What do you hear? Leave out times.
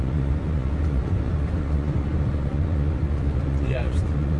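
Steady road and engine noise inside a car's cabin at motorway speed, a constant low rumble.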